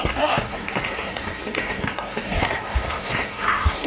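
Irregular footfalls of children running down a steep grassy slope, with faint distant voices calling.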